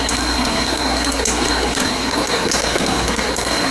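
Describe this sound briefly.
Thick cornelian cherry syrup and mashed berries poured from a pan into a fine metal mesh sieve.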